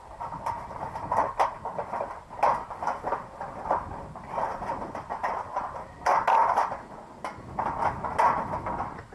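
Sheet-metal sections of a patio heater's reflector hood being handled while small screws and nuts are fitted at the seams: scattered clicks, clinks and scrapes of thin metal, with sharper knocks about six to six and a half seconds in and again shortly before the end.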